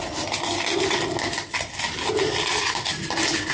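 An old toothbrush scrubbing cleaning paste around the inside of a plastic container lid: a quick, irregular run of scratchy brush strokes.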